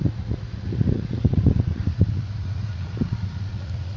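Handling noise on a phone's microphone as the camera is moved: dull low thumps and rustling, busiest in the first two seconds or so, over a steady low hum.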